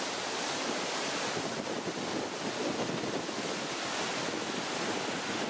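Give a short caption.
Rushing whitewater as water released through an opened hydro-canal gate turns the calm canal into rapids, with wind on the microphone. The rush is steady.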